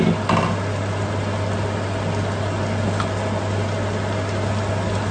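Steady low hum from an induction hob with pots simmering on it, broken about half a second and half a second in by two sharp clinks of a glass pot lid being set down.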